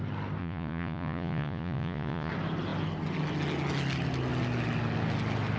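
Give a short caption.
World War II piston-engined propeller fighters flying low passes overhead; the engine drone falls in pitch each time an aircraft goes by, several times over.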